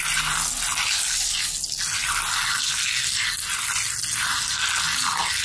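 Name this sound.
slime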